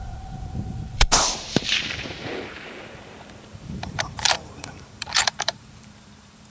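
A single hunting rifle shot, very loud and sharp, with its echo rolling away over about two seconds; it drops a roe buck. A few seconds later comes a quick run of sharp metallic clicks as the rifle is handled.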